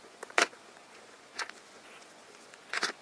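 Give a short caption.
Small craft iron being pressed and slid over fabric and a paper template, with scattered soft taps and rustles as fingers fold the fabric edge under.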